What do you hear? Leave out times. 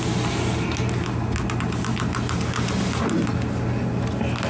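Quick, irregular small clicks and scratches of a pet rat moving and rummaging about.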